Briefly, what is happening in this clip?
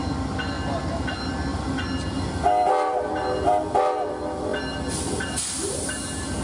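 Amtrak GE Genesis diesel locomotives rumbling past close by, with a bell dinging at an even pace.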